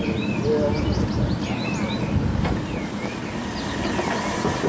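Songbirds chirping repeatedly over a steady low rumble. About four seconds in, a steady high tone begins.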